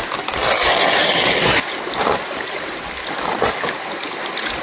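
A green bamboo tube packed with meat being handled over a banana leaf: a loud rustling scrape lasting about a second, then two short knocks, over a steadily running stream.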